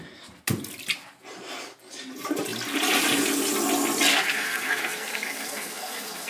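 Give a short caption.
Toilet flushing.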